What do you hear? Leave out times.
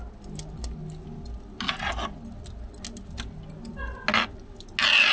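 A metal spoon clinking and scraping against an aluminium pot while foam is skimmed off boiling fish broth: a few separate clicks.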